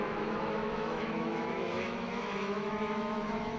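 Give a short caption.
Several National Hotrod race car engines revving as the cars pass close by one after another, their pitch rising and falling.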